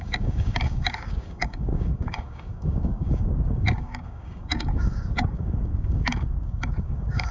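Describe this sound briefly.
Wind buffeting the camera's microphone: a low rumble that swells and dips, with scattered short clicks.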